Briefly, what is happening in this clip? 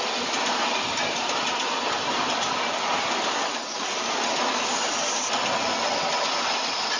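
Ride-on miniature steam railway train running along the track.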